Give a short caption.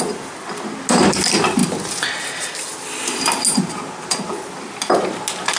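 Scattered metallic clicks and clinks of a piston, its wrist-pin retaining clip and snap-ring pliers being handled on a workbench while the clip is worked into its groove.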